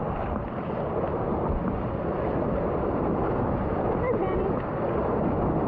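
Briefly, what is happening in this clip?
Shallow surf washing and splashing around a paddleboard, with wind buffeting the board-mounted action-camera microphone.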